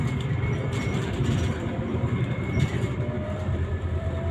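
Inside a Scania Citywide CNG city bus under way: a steady low hum from the gas engine and drivetrain, mixed with road noise and occasional rattles. Near the end a faint whine rises in pitch.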